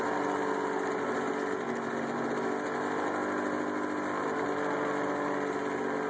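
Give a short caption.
Small-block Chevy V8 in a Pontiac Fiero held at steady high revs during a burnout, its tyres spinning.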